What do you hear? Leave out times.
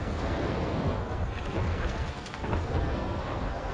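Wind buffeting the microphone over choppy sea waves, with a wooden paddle splashing into the water beside a small dugout canoe now and then.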